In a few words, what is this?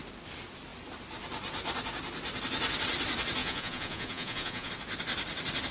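colored pencil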